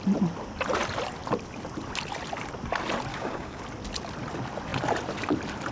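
Oars of a small inflatable dinghy being rowed, each stroke giving a short splash, irregularly about once a second.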